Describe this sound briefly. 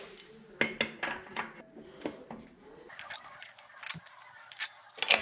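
Irregular metallic clinks and ticks as a steel flywheel is fitted onto the engine's crankshaft and its bolts are started and turned with a hand tool, metal tapping on metal.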